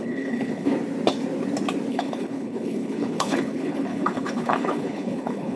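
Light scattered clicks and scrapes of a utensil poking and pushing a mixture through a plastic funnel cut from a bottle top, over a steady low hum.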